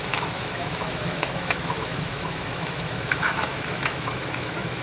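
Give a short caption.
Corn-tortilla flautas frying in hot olive oil in a nonstick pan: a steady sizzle with frequent crackles and pops. Metal tongs click against the pan now and then as the flautas are placed and turned.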